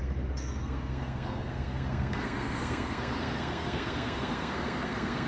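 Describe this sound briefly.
Steady low hum of a ferry's machinery and ventilation on the enclosed vehicle deck.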